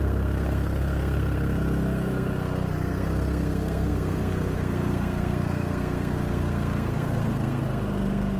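Modified Honda GX200 single-cylinder engine on a longtail mud motor, fed by a Tillotson TCT mechanical fuel injection carburetor, running steadily with small shifts in pitch.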